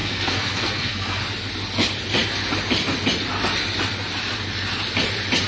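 Freight train of covered boxcars passing slowly close by: a steady low rumble with irregular clacks of the wagon wheels over the rail joints.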